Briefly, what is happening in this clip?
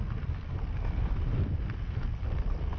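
Wind buffeting the microphone over the rumble of a Specialized Levo e-mountain bike rolling along a stony track, with occasional knocks from the tyres and bike.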